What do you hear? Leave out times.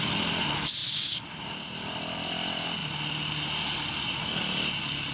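Yamaha YZ250F dirt bike's single-cylinder four-stroke engine running under way on a trail, its pitch rising and falling as the throttle opens and closes.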